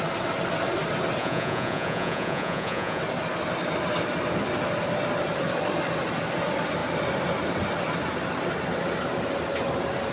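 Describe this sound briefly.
Diesel engine of a heavy recovery wrecker running steadily under load, with a steady whine, as it powers the hydraulic boom and winch pulling an overturned truck back upright.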